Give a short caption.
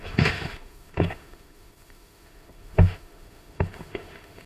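Powder snow spraying against a pole-mounted action camera and wind hitting its microphone while riding deep powder.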